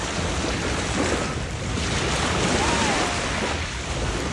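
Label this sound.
waves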